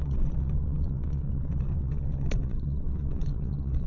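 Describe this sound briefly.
Steady low rumble of a car driving along a rough country road, heard from inside the cabin, mostly tyre and road noise. Scattered light clicks run through it.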